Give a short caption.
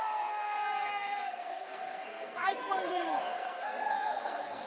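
A basketball being dribbled on an indoor court, its bounces mixed with players' and onlookers' voices calling out throughout, in a large hall.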